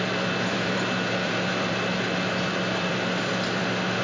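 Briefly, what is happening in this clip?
Factory machinery running with a steady, loud drone: a constant low hum under a thin high whine.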